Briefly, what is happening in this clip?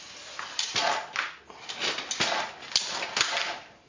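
DeWalt DWX726 rolling miter saw stand being raised from folded to upright with a heavy miter saw on top.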